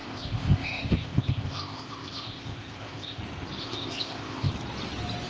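Small birds chirping in short, scattered calls over a steady outdoor background hum, with a few soft low thuds.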